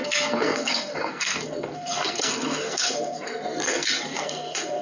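Close-up mukbang eating sounds: wet chewing and sharp lip smacks at irregular moments as two people eat grilled chicken and rice with their hands.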